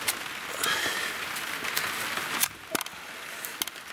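A towel rustling and scraping as it is pushed up against the underside of the roof, with a few sharp clicks and knocks of handling. Rain patters faintly on the roof underneath. The rustling dies down about two and a half seconds in.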